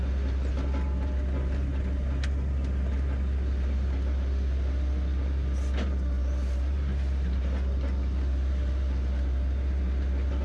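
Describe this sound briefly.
Diesel engine of a tracked logging machine running steadily under load, heard from inside its cab as a loud, unchanging low drone. A few sharp knocks and clanks come through now and then as it travels.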